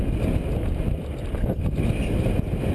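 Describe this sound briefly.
Mountain bike riding fast downhill on a dry dirt trail: a steady, loud rumble of wind on an action camera's microphone mixed with tyres on dirt and the bike rattling over bumps.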